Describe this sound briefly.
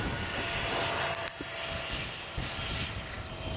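Learjet's twin turbofan engines whining at taxi power over a low rumble.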